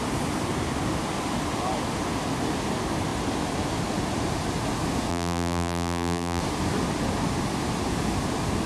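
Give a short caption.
Niagara Falls at close range: a loud, steady rush of falling and churning water with no let-up.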